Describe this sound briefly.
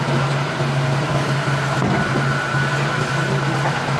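Forklift engine running at a steady low idle.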